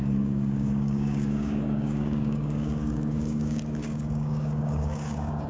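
A motor vehicle's engine running steadily with a low, even hum; part of the hum fades about four seconds in.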